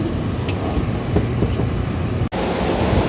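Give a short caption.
Taipei Metro door-closing warning.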